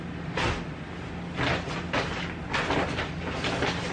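Plastic bags and clothing rustling in a series of short, irregular scrapes as they are handled, over a steady low hum.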